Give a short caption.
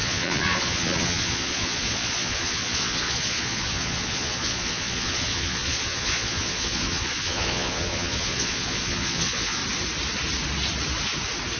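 Heavy rain falling steadily, with many separate close drop impacts ticking through the steady hiss.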